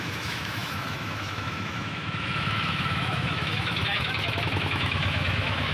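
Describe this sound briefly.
Outdoor street noise: indistinct voices over a steady low rumble like traffic.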